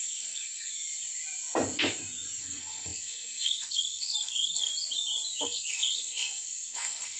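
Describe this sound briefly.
Pool balls knocking on a pool table.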